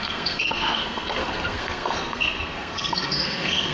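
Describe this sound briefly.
Tennis ball knocking on a hard court and off rackets, about half a dozen sharp knocks.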